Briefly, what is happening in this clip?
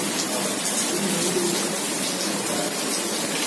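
Heavy rain falling steadily onto wet paving and grass.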